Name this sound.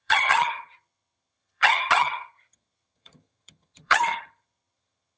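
dog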